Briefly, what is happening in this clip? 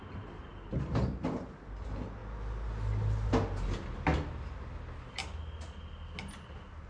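Irregular knocks, clunks and rattles of parts being handled and pulled loose inside a Deutz DX tractor cab as its interior is stripped out, with two brief high-pitched tones early on.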